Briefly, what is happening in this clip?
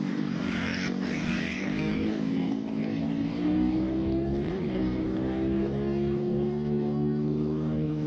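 Motorcycle engine running at road speed.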